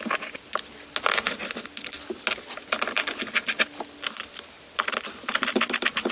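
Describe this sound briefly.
Irregular small clicks and taps of screws and a screwdriver on the plastic drain of a shower pan as the drain's screws are set. The clicks are uneven in timing and loudness.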